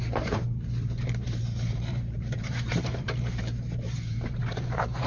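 Cardboard headphone box being handled, its outer sleeve and flap rubbing and tapping in scattered light scrapes and knocks, over a steady low hum.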